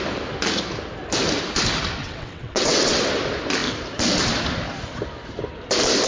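Aerial fireworks shells bursting overhead, about six loud bangs at uneven intervals, each trailing off in a fading crackle and echo.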